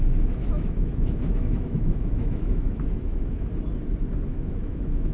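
New York City subway Q train running on the track, heard from inside the car: a steady low rumble of wheels and carriage, with faint high-pitched squeaks now and then.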